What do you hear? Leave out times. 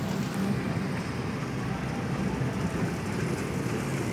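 Electric kiddie train ride running on its track, a steady rumbling din mixed with the general crowd noise of a busy indoor play area.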